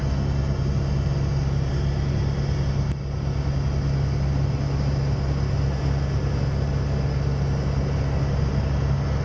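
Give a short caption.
Helicopter in flight heard from inside the cabin: the steady, loud drone of engine and rotor, a strong low hum under a hiss, with two very brief dips in level.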